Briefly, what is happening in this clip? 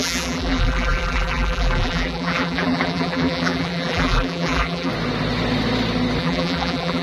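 Heavy diesel engines running hard under load: a stuck Fuso dump truck straining forward while a CAT 316 excavator pulls on it from the front with its bucket.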